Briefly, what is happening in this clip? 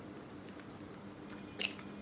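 An egg cracked against the rim of a bowl.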